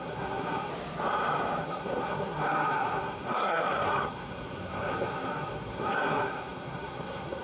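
A person's breathing close to the microphone: about five short, noisy breaths a second or so apart, the loudest about three and a half seconds in.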